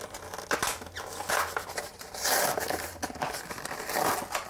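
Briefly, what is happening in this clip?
A printed plastic toy packet being torn open and crinkled, in a run of irregular sharp rustles and tearing strokes.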